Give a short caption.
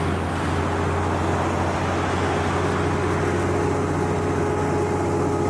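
Heavy diesel trucks on a hill climb.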